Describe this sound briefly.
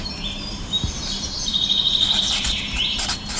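Marker squeaking and scratching on paper as numbers are written, faint.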